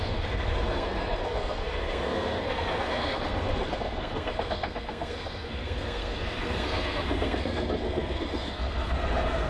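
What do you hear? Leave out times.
Covered hopper cars of a BNSF grain train rolling past close by, their steel wheels clacking steadily over the rail joints over a continuous rumble.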